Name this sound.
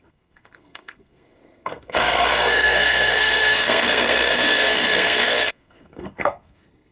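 angle grinder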